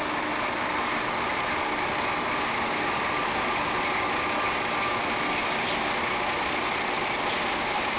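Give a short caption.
Peanut wet-peeling machine running steadily, its motor, belt drive and peeling rollers making a constant, even mechanical noise as peanuts are fed through.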